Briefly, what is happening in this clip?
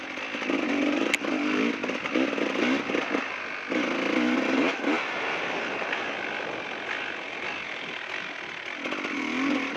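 KTM 380 two-stroke dirt bike engine revving in repeated bursts.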